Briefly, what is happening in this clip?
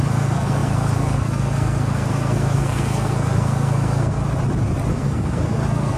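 Steady drone of a small vehicle engine with road and wind noise, heard on board as it rides along a rural lane.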